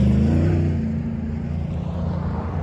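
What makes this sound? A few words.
pickup truck engine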